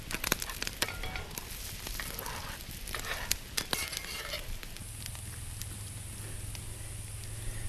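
Eggs frying in hot oil in a cast-iron skillet over campfire coals, sizzling steadily, with frequent scraping and tapping clicks as they are stirred during the first half.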